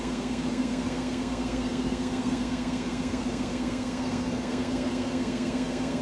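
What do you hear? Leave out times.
Large engine lathe running at a very slow spindle speed while twisting a long aluminum extrusion, its motor and gearing giving a steady, even hum.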